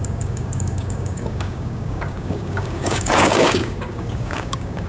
Bicycle Riding Circles, Gravel Stops
Riding a bicycle on a street, Colonia del Valle, México City
Joaco CSP
tierra, stoping, Riding, gravel, Bicycle, bicicleta, Circles, rattle, freno